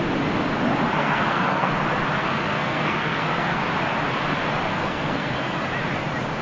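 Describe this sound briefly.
Shoreline ambience: a steady wash of wind and water noise with faint distant voices and occasional short bird calls.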